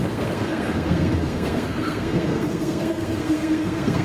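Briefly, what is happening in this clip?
Double-stack intermodal freight train's well cars rolling past close by.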